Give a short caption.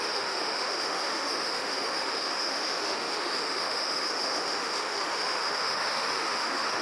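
Crickets trilling continuously in a high, finely pulsing chorus over a steady background hiss, with a few faint, short high chirps.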